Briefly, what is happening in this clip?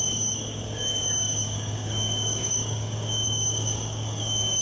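A steady, high-pitched insect whine that pulses slightly.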